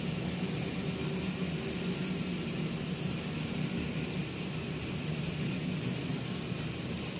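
Model freight train rolling past, its wheels running on the rails in a steady rattle with a low hum under it.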